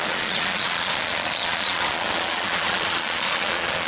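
Distant helicopter giving a steady drone, with a few faint high chirps in the first half.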